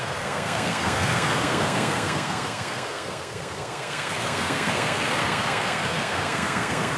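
Ocean surf: waves washing onto a beach as a steady rush that eases off around the middle and swells again.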